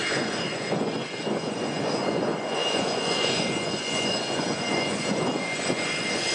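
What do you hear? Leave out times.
Airliner engines running steadily: a continuous rushing noise with a faint high whine.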